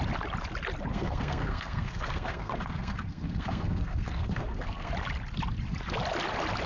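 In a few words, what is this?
kayak paddle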